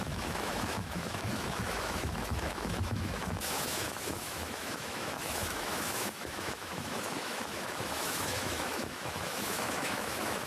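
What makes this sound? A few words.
rain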